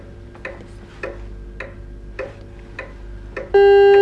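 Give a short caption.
A clock ticking steadily, overlaid by a door-entry buzzer: one long buzz, two short ones.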